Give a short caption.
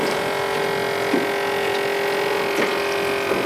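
A steady electric hum, like a small motor running.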